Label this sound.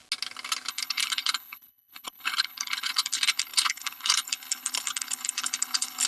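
Allen key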